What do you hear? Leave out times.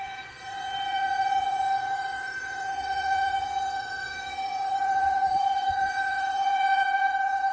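Federal Signal 2001-SRNB rotating electromechanical warning siren sounding its steady alert tone. It holds one pitch throughout, swelling and fading in loudness as the single horn turns.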